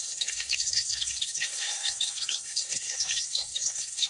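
Garlic frying in smoking-hot oil in a wok: a steady sizzle full of small crackles and pops.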